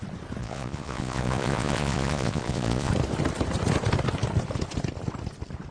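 Herd of white Camargue horses running past on dry, dusty ground: a dense clatter of many hoofbeats that grows to its loudest about one and a half to three and a half seconds in, then fades.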